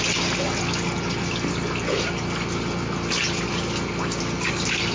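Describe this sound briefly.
Water poured from a small container over a dog's back, splashing down its coat into a plastic paddling pool, in several separate pours with pauses between.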